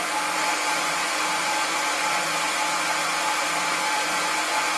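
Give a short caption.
Aruba S3500-48P PoE network switch powering up from off: after a click.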